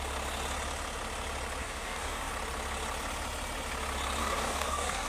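Diesel engine of a Peterbilt semi tractor running steadily with a deep rumble, growing louder about four seconds in.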